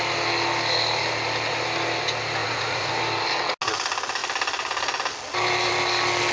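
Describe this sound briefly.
Small engines of radio-controlled model airplanes running steadily in flight, with a rapid, chattering buzz.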